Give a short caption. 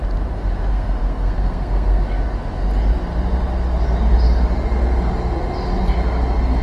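Steady low rumble of trains standing at the station platforms.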